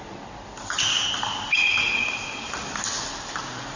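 Table tennis rally: the celluloid-type ball clicks off the rackets and bounces on the table in a string of sharp pings, roughly two a second, starting about a second in, each with a short ring.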